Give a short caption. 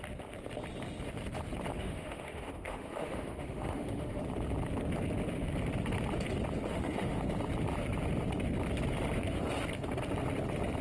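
Mountain bike descending a rough gravel-and-stone trail: tyres crunching over loose rock, the bike rattling and knocking over bumps, with wind buffeting the microphone.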